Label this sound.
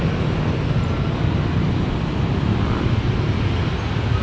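engine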